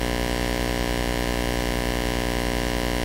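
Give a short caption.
Steady electrical hum and hiss from the recording chain, with a set of unchanging tones and no other sound.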